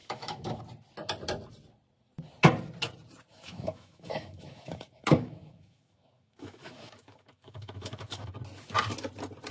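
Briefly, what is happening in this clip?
Copper pipes and fittings being handled and fitted by hand: irregular metallic clinks, knocks and scrapes.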